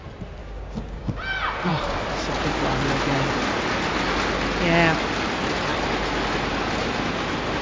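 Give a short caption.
Badminton rackets striking a shuttlecock in a doubles rally.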